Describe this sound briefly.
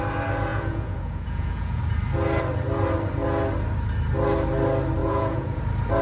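A CSX freight train led by GE diesel locomotives sounds its multi-chime air horn in a series of long and short blasts over the low rumble of the engines.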